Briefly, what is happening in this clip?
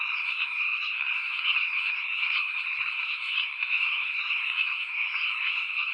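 A dense, steady chorus of many frogs calling at night, their rapid pulsed calls merging into one unbroken wall of sound.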